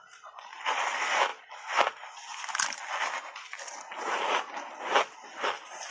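Refrozen block ice coated in matcha powder bitten right at the start, then crunching and grinding between the teeth in irregular bursts of chewing, close-miked.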